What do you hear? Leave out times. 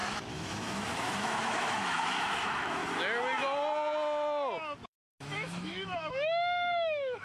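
Car engines revving up and down over and over, with tires spinning on ice and snow: a small Ford Festiva straining to tow a stuck SUV free.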